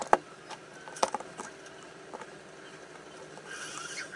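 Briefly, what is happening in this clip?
Handling noise from reassembling a Bosch 18V cordless drill: a few sharp clicks and knocks as the motor, gearbox and switch are fitted into the plastic housing, with brief rustles in between.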